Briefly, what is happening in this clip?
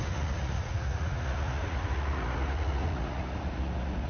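Airbus A320's twin jet engines at takeoff power as the airliner passes and climbs away.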